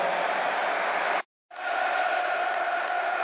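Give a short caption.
Football stadium crowd chanting and singing together in a sustained massed chant.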